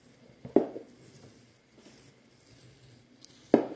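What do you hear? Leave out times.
Large kitchen knife cutting through raw wild boar rib meat and fat on a wooden cutting board.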